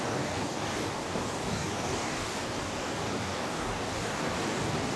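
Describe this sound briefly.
Ocean surf breaking and washing over a rocky beach.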